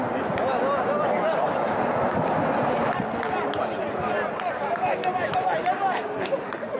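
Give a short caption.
Players and coaches shouting and calling out across a football pitch during play, several voices overlapping in short bursts.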